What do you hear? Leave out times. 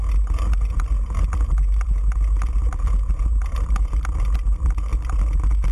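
Mountain bike riding over a rough dirt singletrack, heard through a camera mounted on the bike: wind buffeting the microphone with a heavy low rumble, and constant rattles and knocks as the bike jolts over the trail.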